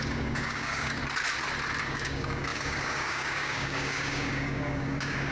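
Hydraulic aluminium can baling press running: a steady low pump-motor hum, with cans rattling and crunching as they are compacted.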